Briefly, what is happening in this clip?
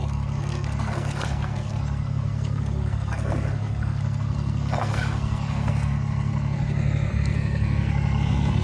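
A motor running steadily in the background, with a few small splashes of water.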